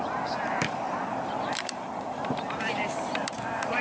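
Open-air soccer field ambience with faint, distant players' and spectators' voices, broken by a few short, sharp knocks of a soccer ball being kicked on the pitch.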